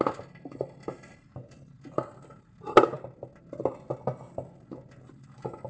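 A hand mixing a sticky dimsum filling of minced meat and flour in a metal pot: irregular squelches and knocks against the pot, with one sharp knock about two and a half seconds in. A steady low hum runs underneath.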